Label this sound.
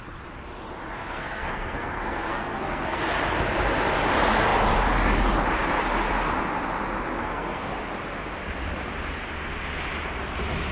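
vehicle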